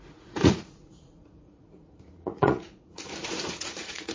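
Cardboard model-kit box being opened: two dull knocks of the box and lid being handled, then, from about three seconds in, steady crinkling of the plastic bags that hold the kit's runners.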